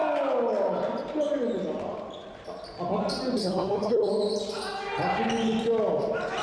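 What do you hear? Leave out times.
A basketball bouncing on a hardwood gym floor during play, heard as scattered sharp knocks, under raised voices of players calling out to each other, all echoing in a large hall.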